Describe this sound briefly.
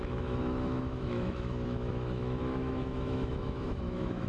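Dirt bike engine running hard under way, its pitch climbing and dropping several times as it revs up and eases off.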